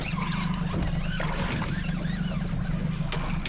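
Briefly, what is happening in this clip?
Small fishing boat's engine running steadily, a continuous low hum, with noise from wind and water around the boat.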